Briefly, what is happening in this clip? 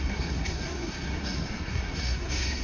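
Norfolk Southern freight train.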